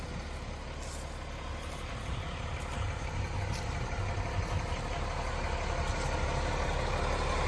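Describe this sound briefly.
International DT466E inline-six diesel engine idling steadily.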